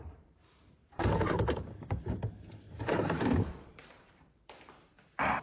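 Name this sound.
crockery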